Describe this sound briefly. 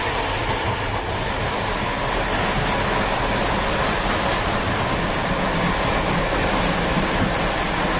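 Bo-type passenger coach running along the line: steady rumble of wheels on rail with rushing air.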